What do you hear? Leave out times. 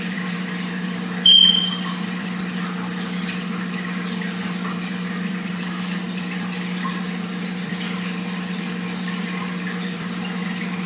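Steady low hum with a faint hiss from the aquarium's built-in wet/dry filtration system running.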